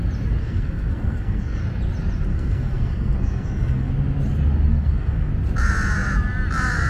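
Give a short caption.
Parent jungle crows cawing repeatedly in distress at a monitor lizard that has taken their young.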